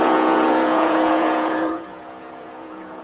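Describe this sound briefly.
A motor vehicle's engine going past.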